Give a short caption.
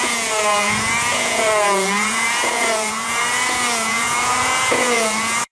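Homemade vibrating hand sander, a 775 DC motor in a PVC pipe housing, running while sanding a wooden board.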